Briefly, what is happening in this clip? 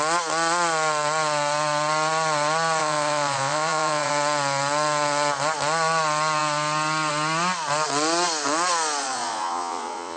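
McCulloch SP81 two-stroke chainsaw cutting through a large log under load, its engine note wavering as it pulls.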